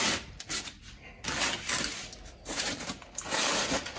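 Aluminium foil crinkling and rustling in several short bursts as it is folded and pressed by hand around a cooked beef roast.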